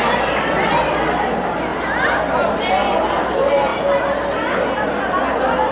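Many overlapping voices chattering in a large hall, a crowd of students talking over one another.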